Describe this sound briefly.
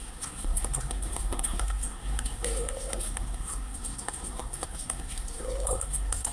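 Kensington SureTrack wireless mouse buttons being clicked: a series of small plastic clicks.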